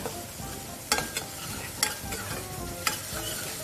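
Chopped onions and garlic sizzling as they fry in clarified butter in a stainless-steel pan. A metal spoon stirs them, clinking sharply against the pan about once a second.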